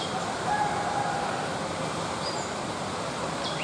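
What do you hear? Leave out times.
Small songbird known locally as cit kemade calling: scattered single high chips.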